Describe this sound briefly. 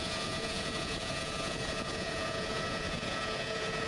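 Airbus A320neo's CFM LEAP-1A turbofan engines running at taxi power as the airliner rolls past and turns onto the runway: a steady whine of several held tones over a broad rush.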